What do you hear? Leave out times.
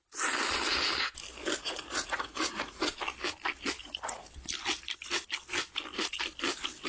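Close-miked chewing and crunching of food, mukbang-style: a quick, dense run of mouth clicks and crunches, broken by a few short pauses.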